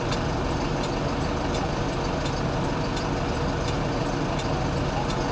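Engines running steadily aboard a river car ferry: an even, low drone with faint ticking.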